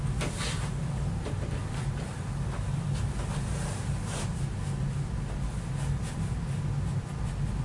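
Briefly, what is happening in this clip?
Steady low background hum with a few faint, brief scratchy sounds.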